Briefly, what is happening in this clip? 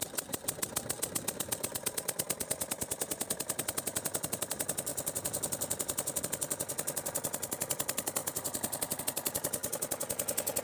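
A ferry boat's small diesel engine running, just after being started, with a fast, even chugging beat.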